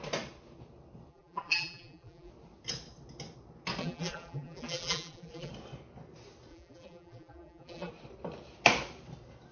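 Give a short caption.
Metal cookware clanking and scraping: a stainless steamer insert lifted out of a cooking pot and a metal spoon knocking and scraping inside the pot.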